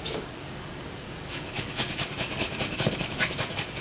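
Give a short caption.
Cotton swab scrubbing the glass prism of a Kiev TTL prism finder with quick back-and-forth strokes.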